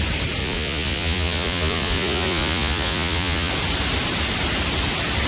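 Steady rushing noise of Shiraito Falls, a wide curtain of many small cascades, and the stream below it.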